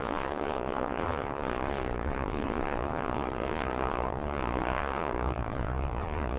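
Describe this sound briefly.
Canadair CT-114 Tutor jets flying past, their turbojet engines making a loud, steady rush of jet noise.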